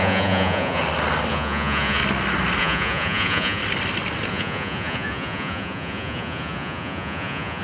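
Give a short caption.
Van's RV single-engine propeller plane passing low over the runway as it lands.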